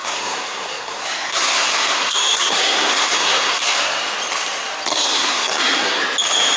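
Badminton rackets striking the shuttlecock in a doubles rally, a string of sharp cracks roughly one a second, with short shoe squeaks on the wooden court twice.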